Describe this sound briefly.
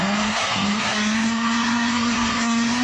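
Rally car engine revved hard.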